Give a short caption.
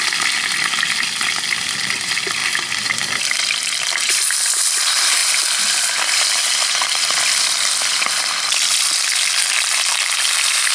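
Flour-coated fish pieces frying in hot oil in a frying pan.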